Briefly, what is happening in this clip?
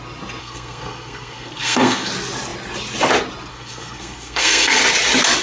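Two sharp clacks.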